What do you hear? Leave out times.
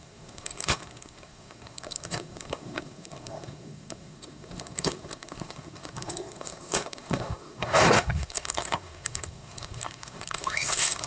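Packaging being handled, torn open and crinkled by hand. A few sharp knocks come first.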